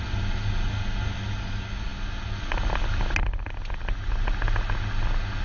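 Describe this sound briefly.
Steady engine drone heard from inside a moving vehicle's cabin, a constant low hum with fixed tones over it.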